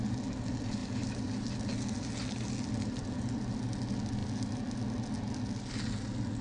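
Breaded flounder fillets sizzling and crackling in butter in a frying pan, a steady hiss dotted with fine pops. A continuous low hum runs underneath.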